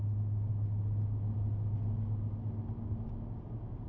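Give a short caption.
Car cabin noise while driving.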